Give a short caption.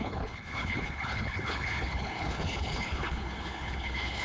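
Logging truck's diesel engine running to power the picker's hydraulics while the log loader's grapple unloads birch logs. A steady high whine sits over the engine throughout, with an occasional faint knock.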